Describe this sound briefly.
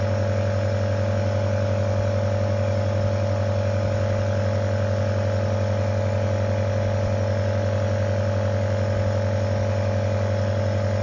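Omron NE-C28 compressor nebulizer running, its compressor giving a steady, unchanging low hum while it drives the nebulizer cup.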